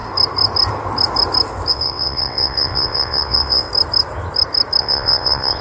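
A cricket chirping in a steady run of short, high-pitched pulses, about six a second, with a few brief breaks.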